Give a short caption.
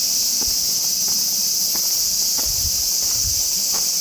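Cicadas in a dense summer chorus: a steady high drone.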